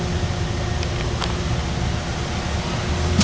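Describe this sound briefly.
A steady low engine hum with three short whooshes sweeping over it.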